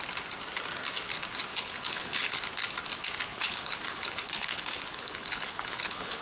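Light, irregular metallic clicks and scraping as a screwdriver tip works against a Remington Model 8 rifle's receiver while the bolt is fitted back in. The clicks come thickest in the middle and thin out near the end.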